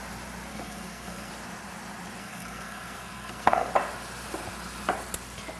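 Stock sizzling steadily in hot pans on a gas range just after being poured in, with a few short scrapes and taps of wooden spoons stirring against the pans, about three and a half seconds in and again near the end.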